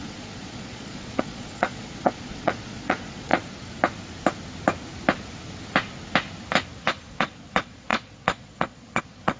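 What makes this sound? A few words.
hammer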